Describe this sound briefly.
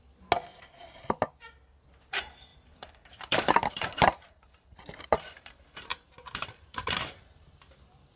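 Metal kitchenware being handled.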